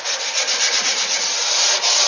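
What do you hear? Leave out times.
A pad rubbed by hand over a wooden vanity top, working in a bleach-based stain remover to lift a stain.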